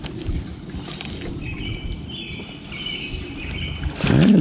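Spinning reel being cranked while a hooked bass is brought to the boat: a faint, high whir that wavers in pitch through the middle, over quiet outdoor background with a few light clicks. A man's voice exclaims near the end.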